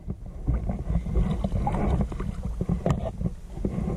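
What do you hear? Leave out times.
Muffled underwater water movement heard through a submerged camera: a low churning rumble of moving water with scattered knocks and clicks.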